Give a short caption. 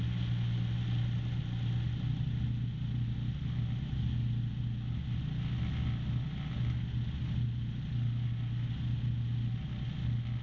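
Cessna 152's four-cylinder Lycoming O-235 engine and propeller running steadily at low power, heard from inside the cockpit.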